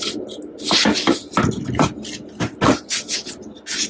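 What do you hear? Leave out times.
Brush scrubbing rusty metal sewing machine parts in a shallow tray of foamy cleaning liquid: wet, scratchy scrubbing in bouts of quick strokes with short pauses.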